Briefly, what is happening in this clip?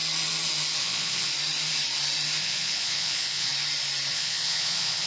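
Angle grinder fitted with a wire brush wheel, running against a broken steel ATV frame bracket to clean it back to bare metal for welding.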